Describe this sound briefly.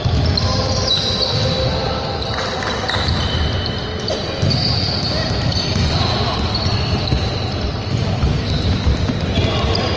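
Basketballs being dribbled on a hardwood gym floor, steady repeated bounces, with short high sneaker squeaks and voices in the background.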